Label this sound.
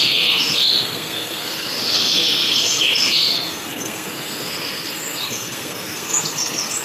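pencil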